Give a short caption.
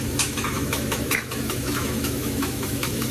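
Hibachi chef's metal spatulas clicking and scraping on a hot griddle as fried rice sizzles, with irregular sharp clacks over a steady low hum.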